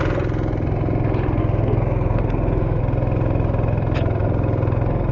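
Small fishing boat's engine running steadily at cruising speed, with the boat underway.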